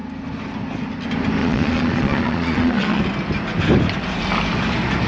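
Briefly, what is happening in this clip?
Cat 980C wheel loader's diesel engine working hard as it lifts and dumps a bucket of blasted rock.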